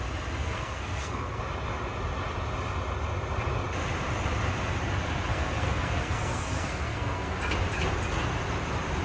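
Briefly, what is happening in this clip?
Alsthom diesel-electric locomotive running with a steady low engine rumble that grows louder as the train draws near.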